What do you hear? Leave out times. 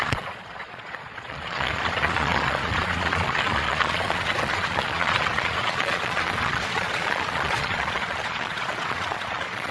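A dense school of fish thrashing at the water's surface, a steady churning splash of water.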